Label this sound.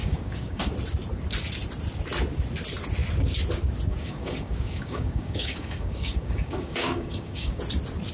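footsteps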